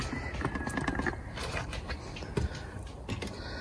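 A plastic oil funnel lifted out of the engine's oil filler neck: one sharp click at the start, then faint light ticks and handling noise.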